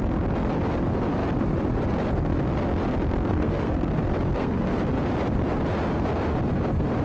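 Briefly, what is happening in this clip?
Honda Tornado single-cylinder four-stroke motorcycle with an aftermarket exhaust, heard on board while riding.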